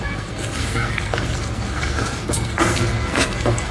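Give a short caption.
Spoon stirring chicken and ginger-garlic paste in a kadhai: faint scrapes and scattered light clicks of the spoon against the pan, over a faint steady low hum.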